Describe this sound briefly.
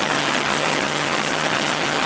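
Portable firefighting ventilation fan driven by a small petrol engine, running steadily at speed with a steady engine note and the rush of the fan, as used to blow smoke out of a building after a fire.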